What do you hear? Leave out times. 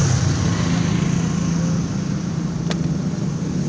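Beaten egg sizzling in a wok of hot oil as it fries into telur gulung, with a steady hiss throughout.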